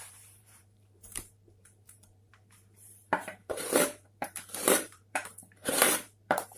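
Round bent carving gouge pushed by hand through wood, shaving off chips in short scraping cuts as fur grooves are carved. One or two faint cuts come first, then a quick run of about seven cuts in the second half.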